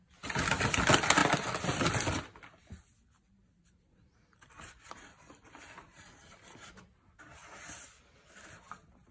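Crinkling of a plastic treat bag for about two seconds, then a dog nibbling and crunching a hard cookie held out in a hand, in short, quieter bursts.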